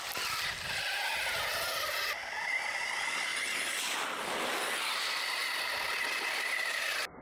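Electric motor and gear drive of a 6x6 radio-controlled mud truck whining steadily as it drives through a shallow puddle, with water splashing off its tyres. The sound drops off suddenly near the end to a quieter background hiss.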